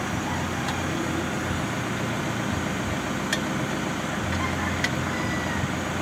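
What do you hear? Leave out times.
Steady drone of a running diesel engine, with a few sharp clicks, about four in all, scattered through it.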